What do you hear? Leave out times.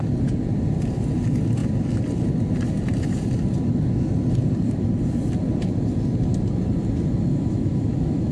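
Steady in-flight cabin noise of an Airbus A330-200 heard from a window seat: a loud, even, low rush of airflow and engine drone, with a thin steady tone above it.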